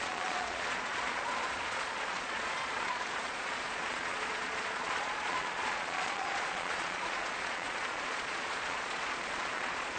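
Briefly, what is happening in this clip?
Concert hall audience applauding steadily after an opera aria, with a few faint shouts in the crowd.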